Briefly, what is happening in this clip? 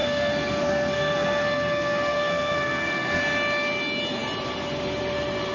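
Tractor-drawn Hasatsan H 1800 hazelnut harvester running as it sweeps up the ground: a loud, steady machine noise with a steady whine over it.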